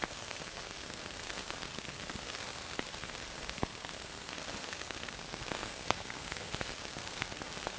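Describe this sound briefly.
Steady hiss with scattered clicks and crackles: the surface noise of an old film soundtrack with no programme sound on it.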